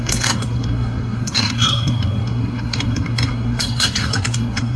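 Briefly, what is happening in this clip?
Scattered light metal clinks and taps as the valve-train parts, rocker arms and pushrods, are handled and fitted on the small engine's overhead-valve cylinder head, over a steady low hum.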